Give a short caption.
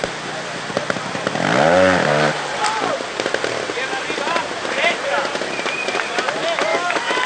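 Spectators shouting and calling out over a trials motorcycle's engine, which revs in short sharp bursts as the rider works up a rock section.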